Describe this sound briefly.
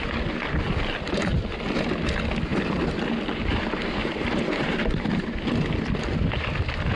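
Wind rushing over the microphone of a handlebar camera as a mountain bike rolls along a dirt track, with steady tyre noise and a few sharp clicks and rattles from the bike.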